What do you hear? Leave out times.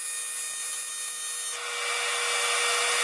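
AC TIG welding arc on aluminum from a PrimeWeld TIG 325X: a loud, steady buzz with hiss. It starts a moment in, and its tone shifts abruptly a few times.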